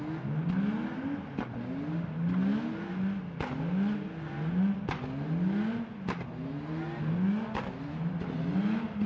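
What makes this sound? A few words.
car engine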